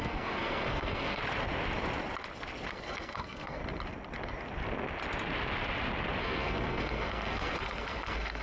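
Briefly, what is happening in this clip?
Wind rushing over the microphone as a mountain bike rides a dirt singletrack, with tyre noise and scattered clicks and rattles from the bike over bumps.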